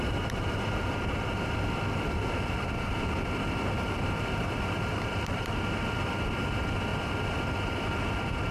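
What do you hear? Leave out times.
Motorcycle engine running at a steady cruising speed, heard with wind and road noise, with a few brief clicks now and then.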